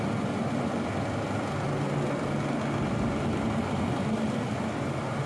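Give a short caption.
Several yellow axial air-mover fans running together, a steady loud rush of moving air with a low hum, circulating hot air during a bed bug heat treatment.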